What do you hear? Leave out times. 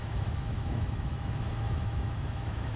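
Honda 400X's parallel-twin engine running steadily while ridden at an even speed, with wind rush over the bike.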